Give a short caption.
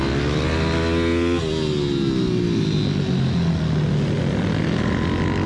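YCF SM 190 Daytona pit bike's single-cylinder four-stroke engine at racing revs, picked up by a camera on the bike.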